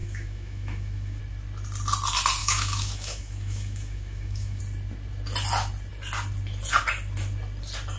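A bite into the crispy deep-fried skin of a chicken drumstick about one and a half seconds in, a burst of crackling crunch lasting about a second, followed by several short crisp crunches of chewing. A steady low hum runs underneath.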